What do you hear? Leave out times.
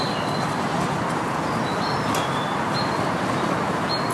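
Small birds chirping: short, high chirps scattered throughout over a steady low hiss.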